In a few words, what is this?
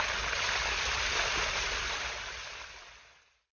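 water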